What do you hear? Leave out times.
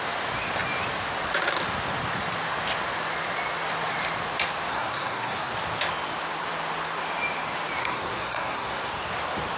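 Outdoor ambience from a camcorder microphone: a steady hiss of breeze and leaves with faint bird chirps. Sharp clicks break in.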